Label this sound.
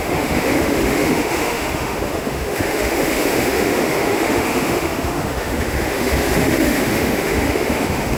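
sea waves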